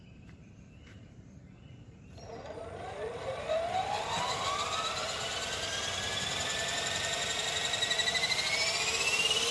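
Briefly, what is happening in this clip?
Align T-Rex 500 electric RC helicopter spooling up on the ground.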